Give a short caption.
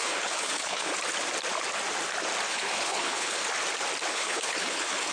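Shallow creek flowing steadily around a wading angler, with a hooked trout splashing at the surface.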